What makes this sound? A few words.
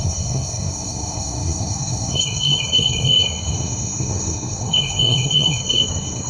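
bird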